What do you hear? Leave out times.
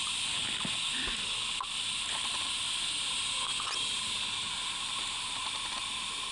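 Steady high hiss with a few scattered sharp clicks and knocks as keeled box turtles clamber over one another's shells in dry leaf litter.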